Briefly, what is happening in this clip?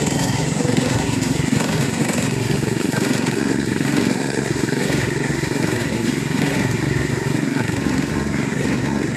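Gravely 8163B garden tractor's engine running.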